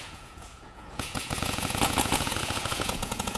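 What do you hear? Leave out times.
Paintball markers firing in quick strings of sharp pops.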